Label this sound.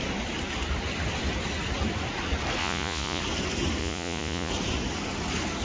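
wind and waves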